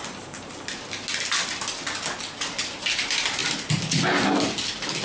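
Small dogs playing on a hard floor: quick clicks and scuffles of paws and claws. About four seconds in, one dog barks once, the loudest sound.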